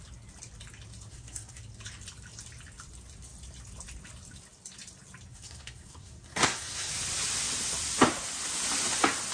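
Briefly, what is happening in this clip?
Meltwater dripping steadily from icicles and an ice-coated roof eave.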